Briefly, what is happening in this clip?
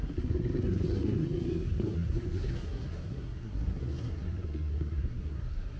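Roadway traffic rumbling steadily.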